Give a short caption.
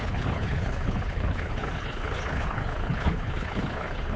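Off-road jeep driving along a rough dirt track, heard from on board: a steady low engine drone with frequent knocks and rattles over the bumps.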